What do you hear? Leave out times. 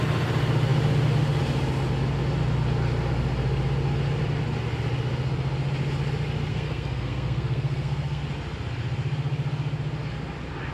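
Norfolk Southern diesel freight locomotives working under power as they pass, a steady low engine drone.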